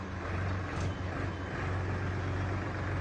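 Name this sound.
tractor engine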